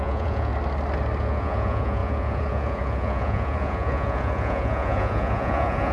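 Belarus MTZ tractor's four-cylinder diesel engine running steadily with a fast, even low throb as the tractor pushes mud with its front blade.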